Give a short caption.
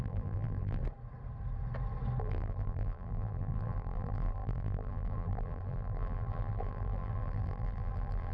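Wind buffeting the microphone of an action camera on a racing bicycle riding fast in a pack, with a steady rumble of road and tyre noise and a faint steady whine underneath.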